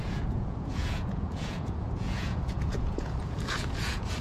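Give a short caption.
Wind buffeting the microphone in a steady low rumble.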